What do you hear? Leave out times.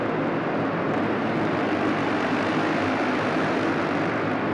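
A pack of racing go-karts running at race speed, their small engines buzzing together in one continuous drone that swells and eases as karts pass close by, echoing through a large indoor hall.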